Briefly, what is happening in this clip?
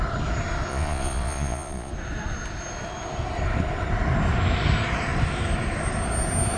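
Radio-controlled model jet's engine running as it taxis.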